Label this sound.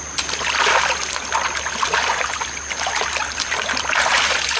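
water splashing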